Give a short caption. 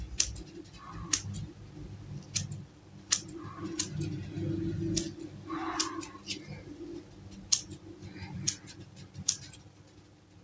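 Small scissors snipping into a piece of foam to trim it round.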